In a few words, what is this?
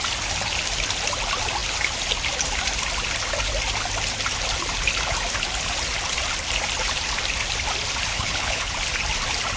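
running water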